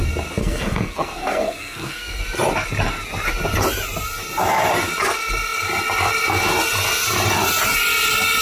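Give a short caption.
A small indoor toy quadcopter's propellers whine steadily throughout, while a French bulldog barks over and over in short bursts as it chases the drone.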